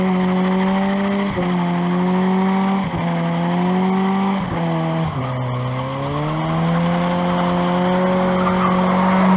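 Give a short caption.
2000 Pontiac Sunfire's four-cylinder engine revved hard and held high and steady while its tyres spin in a smoky burnout.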